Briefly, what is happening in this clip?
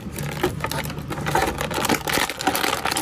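Thin clear plastic packaging crinkling and crackling as an action figure is pulled out of its tray, a rapid irregular run of clicks.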